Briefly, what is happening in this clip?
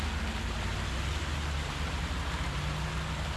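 Off-road vehicle engine running as it drives along a rough trail.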